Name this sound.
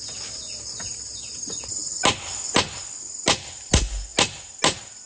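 chopping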